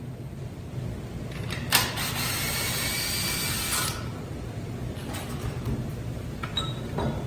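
An impact wrench runs in one burst of about two seconds, starting with a sharp click, as it spins a wheel's lug nut off. After it come several light metallic clicks and taps.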